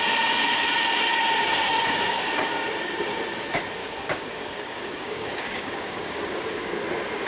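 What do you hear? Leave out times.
CSR electric multiple-unit train rolling slowly past at close range, with a steady high whine over the rolling noise and a few short clicks of the wheels over rail joints.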